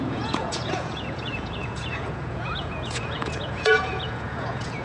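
A tennis ball struck with a frying pan: one sharp metallic clang with a short ring, nearly four seconds in.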